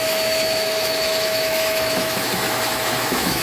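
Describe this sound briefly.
iwoly V600 corded stick vacuum running at full suction on spider webs: a steady motor whine over rushing air, with a few light knocks.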